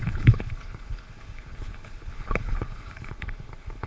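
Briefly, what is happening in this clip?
Mountain bike ridden fast along a dirt trail, heard from a helmet camera: a continuous rumble of the tyres on dirt with constant rattling and clicking from the bike.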